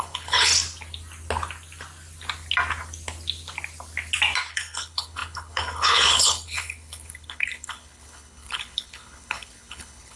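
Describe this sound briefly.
Wet slurping and squishing mouth sounds of eating soft jelly pudding off a plastic spoon.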